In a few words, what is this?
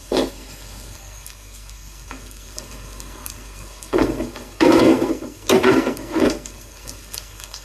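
spatula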